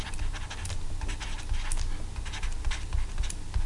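Stylus scratching and tapping on a tablet's writing surface while handwriting a line of text, in short irregular strokes over a low steady hum.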